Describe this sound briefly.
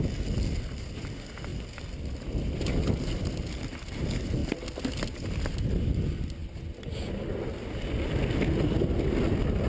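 Wind rushing over an action camera's microphone on a downhill mountain bike at speed, mixed with tyre roll and the rattle and sharp knocks of the bike over rough dirt and rocky trail.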